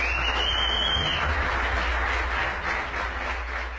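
Crowd and performers applauding, with one loud whistle that rises, holds and falls off over about a second near the start. The applause fades out toward the end.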